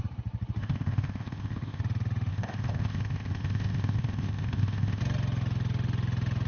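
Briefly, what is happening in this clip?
A small engine running steadily at a low, even note.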